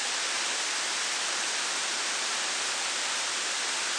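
Steady, even rushing hiss with no breaks or changes, strongest in the upper range.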